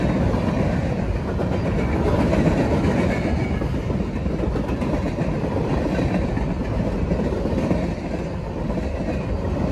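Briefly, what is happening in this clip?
Cars of a mixed freight train passing at speed.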